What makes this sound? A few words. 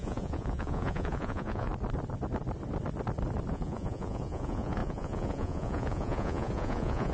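wind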